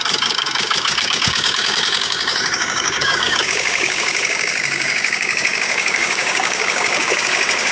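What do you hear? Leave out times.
Miniature toy diesel-engine water pump running with a fast, even mechanical rattle.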